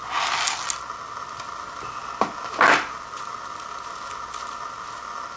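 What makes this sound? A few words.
food packaging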